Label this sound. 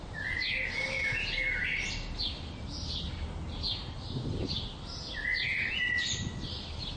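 bird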